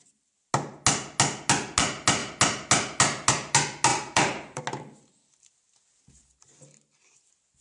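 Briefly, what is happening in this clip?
Mallet driving a mortise chisel into white oak to chop a 3/4-inch mortice.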